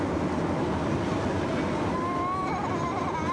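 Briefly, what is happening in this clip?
Wind rushing in through an open side window of a moving car, over steady road noise.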